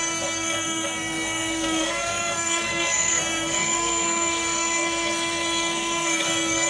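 Small electric motor in a toy RC bulldozer whining at a steady pitch. It steps up slightly about two seconds in and winds down as it stops near the end.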